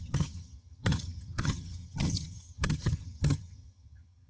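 A volley of shotgun fire from several duck hunters: about seven sharp shots in three and a half seconds, unevenly spaced, some in quick pairs, then the shooting stops.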